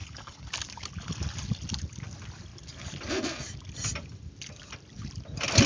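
Low rumble and a few knocks, then about five and a half seconds in a small boat engine starts suddenly and runs with a fast, even thumping.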